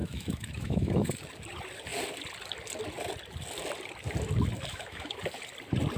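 Wind buffeting the microphone in gusts, with rustling and knocks as the camera is handled. It is quieter through the middle and gusts up again near the end.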